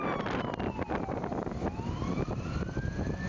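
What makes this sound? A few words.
fire truck siren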